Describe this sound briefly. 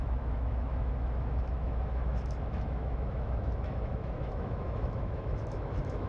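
A train rolling past at close range: a steady, loud noise of wheels on rail, with a few sharp clicks along the way.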